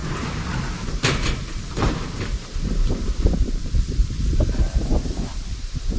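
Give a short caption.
Lumber planks being slid off a trailer and set down, a string of wooden knocks and clatters over a low rumble.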